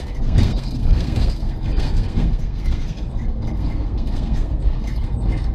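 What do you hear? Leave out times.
Interior of a SOR NB 12 city bus under way: a steady low drone from the engine and tyres with a faint whine, and frequent rattles, knocks and creaks from the bus's fittings.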